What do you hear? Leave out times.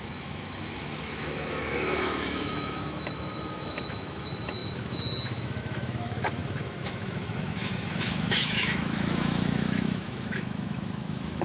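Roadside traffic running steadily.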